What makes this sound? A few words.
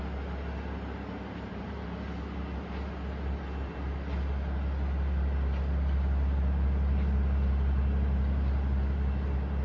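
car engine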